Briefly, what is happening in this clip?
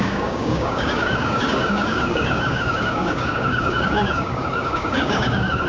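Electric train's steel wheels squealing against the rail on a curve.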